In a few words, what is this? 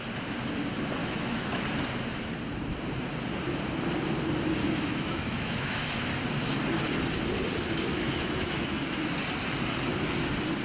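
wind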